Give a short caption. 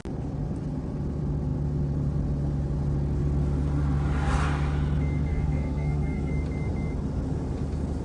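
Car engine and road noise heard from inside the cabin while driving.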